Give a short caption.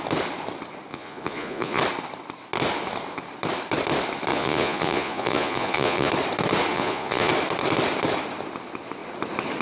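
Aerial firework shells bursting in a rapid, continuous string of bangs.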